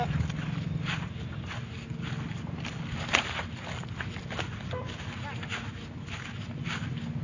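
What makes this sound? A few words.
calf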